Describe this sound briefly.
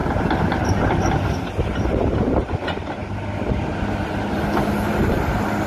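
Kobelco SK210LC hydraulic excavator running under operation: its diesel engine holds steady revs while the machine swings and works, with scattered metallic clanks and squeaks from the steel-tracked undercarriage and linkage.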